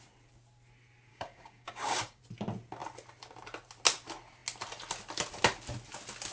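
A cardboard trading-card box is torn open and its plastic-wrapped pack pulled out, a run of tearing and crinkling with sharp crackles starting about a second in.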